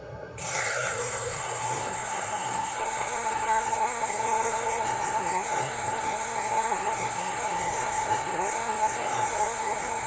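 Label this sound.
electric motor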